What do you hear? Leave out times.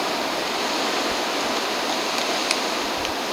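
Steady rushing background noise with a few sharp single taps.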